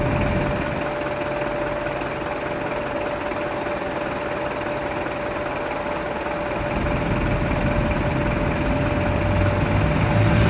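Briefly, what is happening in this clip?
Engines of a convoy of police vehicles driving past one after another.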